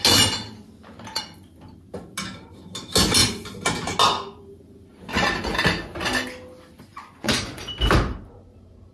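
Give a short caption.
Cups, glasses and a bunch of cutlery clinking and clattering as they are set into a dishwasher's racks and cutlery basket, a long run of separate knocks and clinks.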